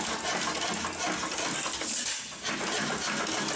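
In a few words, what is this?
hit-and-miss engine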